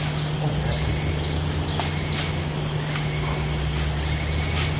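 A steady, high-pitched insect chorus, with a few short falling chirps over it and a low steady hum underneath.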